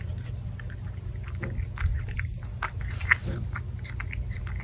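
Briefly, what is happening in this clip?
A cat chewing boiled chicken breast, heard as faint, irregular little clicks and smacks of its mouth. It chews awkwardly, not being used to this food.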